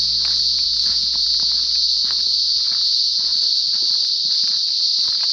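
Steady, loud, high-pitched drone of cicadas in eucalypt bush, unbroken throughout, with faint crunching footsteps on a dry, leaf-littered track beneath it.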